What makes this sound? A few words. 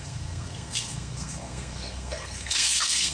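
water splashing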